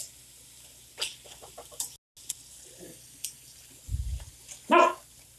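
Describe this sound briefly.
Tongs clicking and tapping against a frying pan while wagon-wheel snack pellets fry in hot oil.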